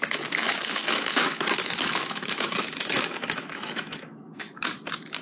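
Dry, crisp crackling and rustling as a sheet of roasted seaweed (gim) is handled, a dense run of rapid crackles, followed by a handful of separate sharp clicks and taps near the end.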